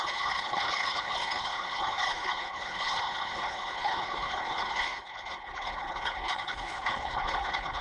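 Wire shopping cart being pushed along: wheels rolling and the metal basket rattling steadily, picked up loudly by a camera mounted on the cart's handle.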